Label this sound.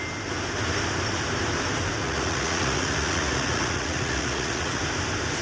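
background noise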